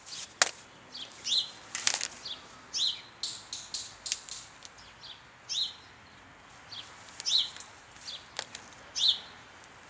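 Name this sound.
chirping animal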